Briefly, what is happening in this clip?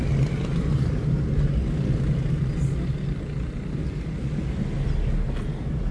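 Toyota car's engine and road noise heard from inside the cabin while driving: a steady low hum, with a few faint scattered clicks.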